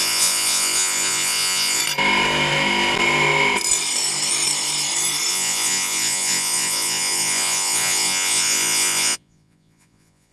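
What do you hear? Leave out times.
A power grinder runs against the steel cleaver blade with a steady motor tone under its grinding noise.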